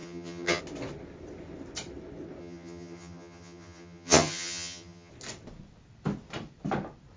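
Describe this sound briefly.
Scattered knocks, clicks and short clatters of small studio objects being picked up and set down on wooden surfaces.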